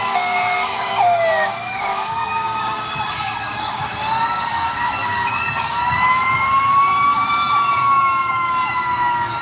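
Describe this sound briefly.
Several fire truck sirens sounding at once, their wails overlapping as they rise and fall, with a repeated on-off tone and a low siren tone slowly winding down throughout.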